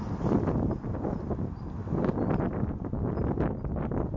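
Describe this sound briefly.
Carp crowding in shallow water, splashing and slurping at the surface.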